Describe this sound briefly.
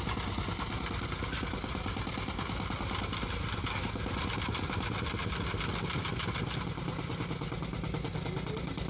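Two petrol tamping rammers (jumping-jack compactors) running together, their small engines buzzing as the feet pound the soil in rapid steady blows. They are compacting backfill.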